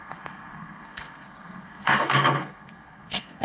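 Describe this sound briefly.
Copper pipe and its slip-on copper end cap being handled.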